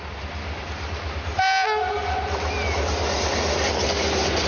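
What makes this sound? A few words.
train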